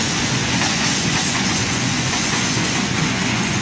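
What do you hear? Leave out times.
Freight train passing at close range: open wagons' wheels clattering steadily over the rails.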